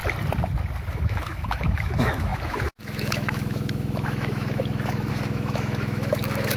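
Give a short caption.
Water sloshing and splashing as water buffalo wade through a river.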